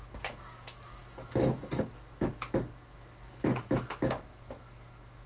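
A series of about a dozen irregular sharp clicks and knocks, some in quick clusters, over a steady low electrical hum.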